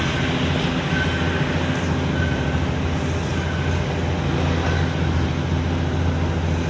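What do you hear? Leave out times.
Diesel passenger train running on the track: a steady low engine drone with wheels on rail. The drone swells briefly.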